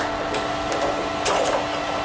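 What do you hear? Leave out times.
Hand tapping a threaded hole in a metal boring-bar sleeve with a T-handle tap wrench guided by a tap follower: irregular light metallic clicks and ticks as the wrench is turned and regripped. A steady faint hum runs underneath.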